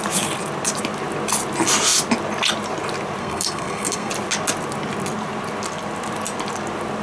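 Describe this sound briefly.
Person biting and chewing KFC fried chicken, with scattered crunchy clicks and smacks from the crisp coating.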